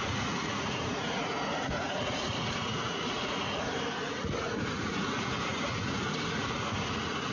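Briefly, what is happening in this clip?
Miele Triflex HX1 Pro cordless stick vacuum running steadily over a wooden floor, picking up crumbled cookie, with a few sharp ticks along the way.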